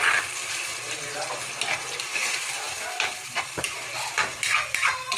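Metal ladle stirring and scraping in a stainless steel wok of squid cooking in tomato sauce, over a steady sizzle. A louder burst of sizzling comes in the first half-second, then short scrapes and clicks of the ladle against the pan.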